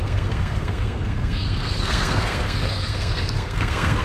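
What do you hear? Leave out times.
Wind buffeting the microphone in a steady low rumble, with sea noise beneath.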